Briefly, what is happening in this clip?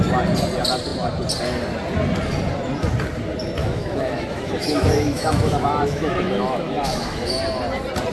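Basketball bouncing on a wooden gym floor during play, over echoing voices in a large sports hall.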